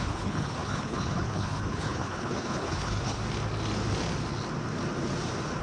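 A motorboat's engine droning steadily under way, under an even rushing wash of wind and water.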